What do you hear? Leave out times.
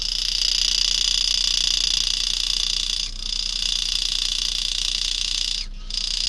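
Power-assisted engraving handpiece buzzing steadily as the graver cuts spiral scrolls into a coin.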